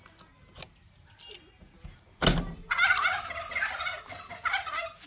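Cab door of a JCB 3DX backhoe loader being unlocked and opened: small key clicks in the lock, a loud thunk about two and a half seconds in as the latch releases, then about two seconds of rough, wavering creaking as the door swings open.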